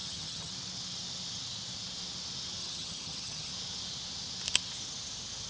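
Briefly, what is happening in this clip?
Outdoor lakeside ambience: a steady high-pitched insect chorus.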